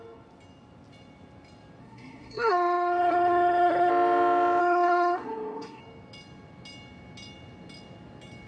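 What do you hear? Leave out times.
Horn of a South Shore Line electric train car sounding as the train approaches: seven blasts, long and short in turn, each a chord of several pitches.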